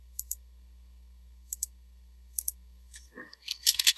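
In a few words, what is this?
mouse and keyboard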